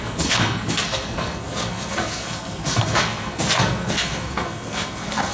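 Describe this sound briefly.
Soap packaging machine running, its pneumatic cylinders cycling with repeated sharp hissing clacks as they push rows of soap bars along.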